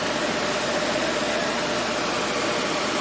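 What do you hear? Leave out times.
City street traffic: cars and vans passing through an intersection, as a dense, steady wash of engine and tyre noise with a steady hum underneath.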